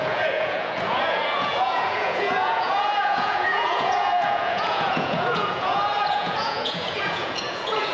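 Basketball game sounds in a gym: the ball bouncing on the hardwood court amid the players' footsteps, under a steady murmur of spectators' voices echoing in the hall.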